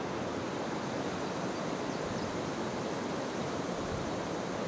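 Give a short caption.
Steady rush of river water tumbling over rocky rapids.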